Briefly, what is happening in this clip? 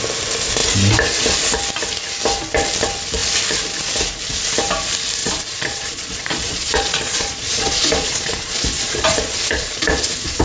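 Onion, garlic and a dried red chilli sizzling in oil in a steel pan, with a spatula stirring and scraping against the metal.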